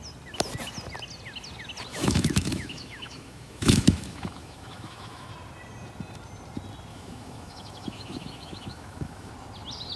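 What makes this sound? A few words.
songbird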